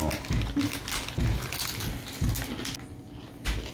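A plastic snack wrapper being crinkled and torn open, with irregular crackles and a few dull thumps, quieter near the end.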